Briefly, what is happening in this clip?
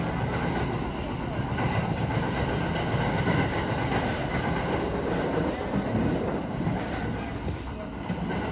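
Running noise inside a moving electric train.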